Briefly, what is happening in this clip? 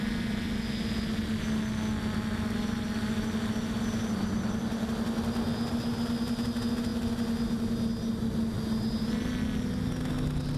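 Aphid X450 quadcopter's electric motors and propellers, heard through its onboard camera: a steady multi-toned whine that shifts slightly in pitch.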